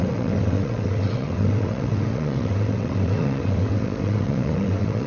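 Steady low hum of an electric appliance motor running.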